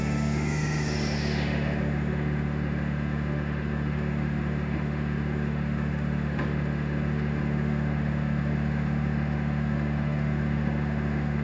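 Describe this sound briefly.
Heavy diesel engine idling steadily with an even low hum.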